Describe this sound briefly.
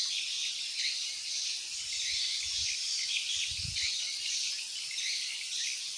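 Dense, steady chorus of insects buzzing and chirring.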